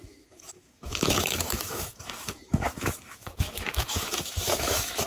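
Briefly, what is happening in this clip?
Battered cardboard shipping box being handled and opened: irregular bursts of packing tape tearing and cardboard crinkling and scraping, with an occasional sharp knock.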